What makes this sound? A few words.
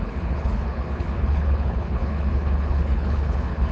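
train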